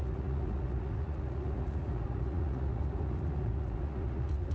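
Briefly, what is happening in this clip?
Tyre and road noise inside a Tesla's cabin at about 29 mph: a steady low rumble with a faint steady hum, and no engine sound.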